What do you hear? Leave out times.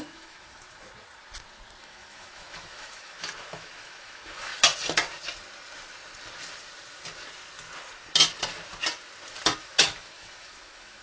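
Metal spoon stirring goat meat and sliced onions in a stainless steel pot, knocking and scraping against the pot in sharp, uneven strikes, over a steady sizzle of the meat cooking.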